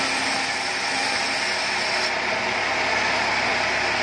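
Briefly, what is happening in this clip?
Vertical band saw running and ripping teak into thin battens: a steady, dense sawing noise with mechanical rattle.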